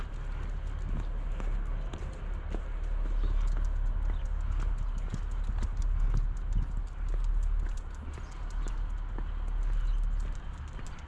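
Footsteps walking steadily along a tarmac alley, over a steady low rumble.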